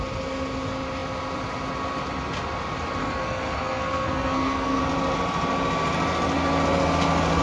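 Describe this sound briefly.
Crane Carrier refuse truck driving slowly up an alley toward the listener. Its engine hum and a steady whine grow louder until it is alongside.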